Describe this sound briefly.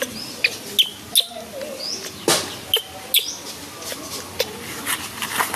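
Baby macaque giving three short, high, rising calls in quick succession, an infant calling for its mother.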